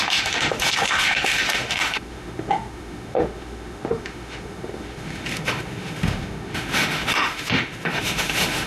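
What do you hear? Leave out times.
Chef's knife chopping cabbage on a cutting board.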